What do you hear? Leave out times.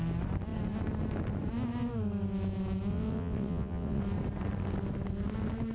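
Small camera drone's propellers whining as it climbs away.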